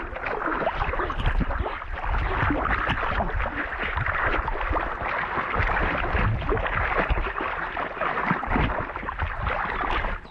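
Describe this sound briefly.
Heavy splashing and churning of water right at the microphone where a chain line is being pulled through it, typical of a hooked fish thrashing on the line.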